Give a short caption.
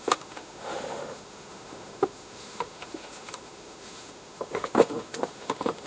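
Nissan SD22 diesel cylinder head being lifted and turned over by gloved hands, knocking and clunking irregularly against a wooden pallet.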